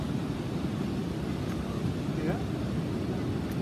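Steady low rumble of wind buffeting the microphone, with a short spoken word near the start and another about halfway through.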